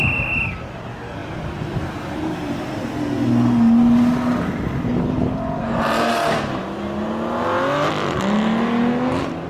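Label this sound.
car engine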